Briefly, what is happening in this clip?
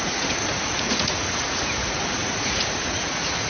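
Steady, high-pitched chirring of insects in the forest, unbroken throughout, with a few scattered sharp clicks and knocks.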